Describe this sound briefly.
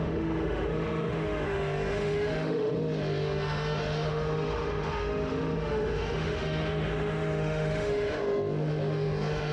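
Car engine held at steady high revs through a long burnout, with the rear tyres spinning against the pavement.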